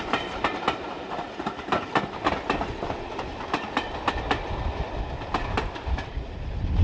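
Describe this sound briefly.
Steam-hauled passenger train passing close by, its coach wheels clicking over the rail joints in quick, dense runs.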